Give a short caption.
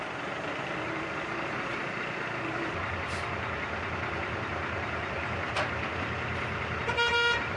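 Steady mechanical noise of a truck shop, broken by short vehicle-horn toots.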